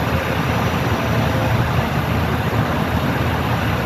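Steady low rumble and rushing wash of the SS Badger car ferry's machinery and propeller-churned water as it docks.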